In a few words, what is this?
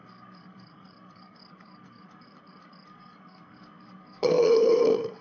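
crickets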